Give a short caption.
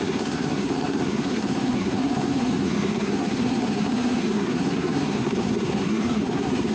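Sawmill band saw running steadily with a constant machine hum while a pine log is fed through the blade.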